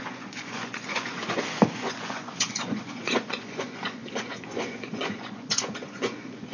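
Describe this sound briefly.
Close-miked chewing of a mouthful of sauce-covered lobster meat, with irregular mouth clicks and smacks.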